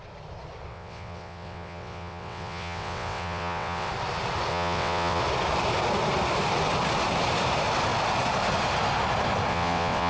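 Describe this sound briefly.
A ČSD class 754 'brejlovec' diesel-electric locomotive passes hauling a train of classic passenger coaches.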